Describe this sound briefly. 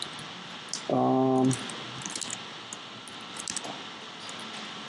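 Computer keyboard keys clicking in scattered runs as a shell command is typed. A brief low hum.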